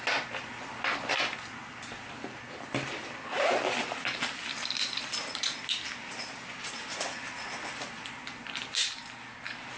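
Handling noise of a bag's strap and buckle as a belt bag is put on and fastened around the waist: rustling fabric and strap, with several sharp clicks and light clinks.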